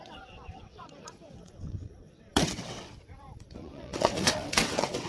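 A single shotgun shot at a clay target about two and a half seconds in, a sharp crack with a short echo trailing after it. In the last second and a half there is a run of sharp clicks and knocks.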